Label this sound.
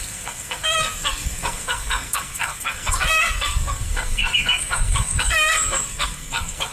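chicken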